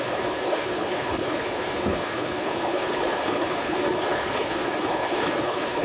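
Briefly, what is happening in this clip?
Pet grooming dryer blowing air steadily onto a puppy's wet coat: an unbroken hiss of air with a constant motor hum.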